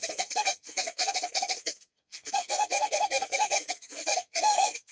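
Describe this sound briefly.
Small RC servos on a foam glider's control surfaces buzzing in rapid, irregular stuttering bursts of gear whine.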